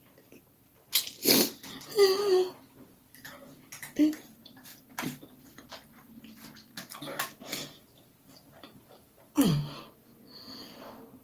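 A person eating fiery-hot instant noodles: chewing and mouth noises with sharp noisy breaths, broken by a few short strained vocal sounds, including a falling groan near the end. These are reactions to the burn of the chili.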